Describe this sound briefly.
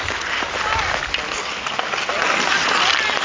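Outdoor ice hockey game: indistinct shouts and chatter of players and onlookers over skates scraping the ice, with an occasional sharp clack of a stick on the puck.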